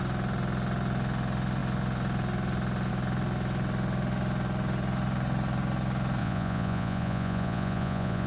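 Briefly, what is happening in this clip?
Small single-cylinder air-cooled diesel engine running steadily at constant speed, belt-driving a rice milling machine under test.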